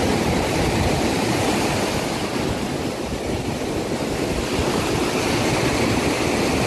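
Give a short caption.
Ocean surf breaking and washing up a sandy beach: a steady rush of water that swells and eases slightly.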